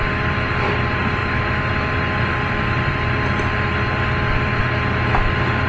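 Steady background hiss with a constant electrical hum and a thin, high steady tone: the recording's noise floor, with no other sound.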